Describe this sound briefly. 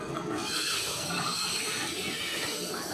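Steady hiss of compressed air and workshop machinery.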